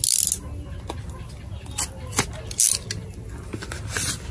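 Cardboard nail stamping plate box being handled and opened: two short scratchy rustles, one just after the start and one about three seconds in, with light taps and clicks between.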